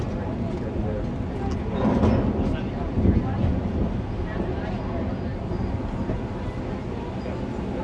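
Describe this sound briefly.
Durango and Silverton narrow-gauge passenger train rolling along the track, heard from an open coach window: a steady rumble of the cars with scattered wheel clicks as it rounds a curve.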